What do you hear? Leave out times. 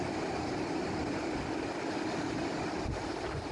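Pacific surf breaking and washing up a flat sand beach: a steady rush of waves.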